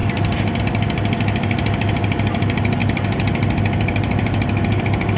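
Diesel engine of a river passenger launch running under way, a steady, rapidly pulsing chug heard from the deck. It cuts off suddenly near the end.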